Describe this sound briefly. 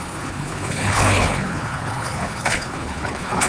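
Road traffic.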